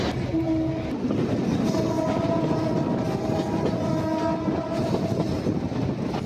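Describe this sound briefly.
Train two-tone horn sounding again and again.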